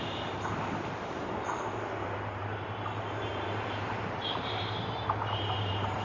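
EMD GT42ACL diesel-electric locomotive hauling a passenger train on approach, its engine giving a steady low drone over rumbling rail noise, with a few brief high-pitched wheel squeals from the curve.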